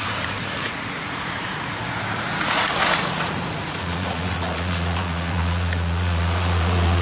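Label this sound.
car engine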